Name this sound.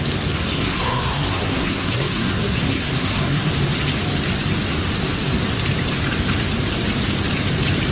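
ambient noise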